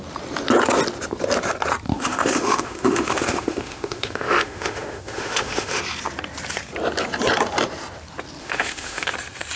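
Small cardboard box being opened by hand, its flaps and the paper inside handled and rustled, in a string of irregular short crinkles and scrapes.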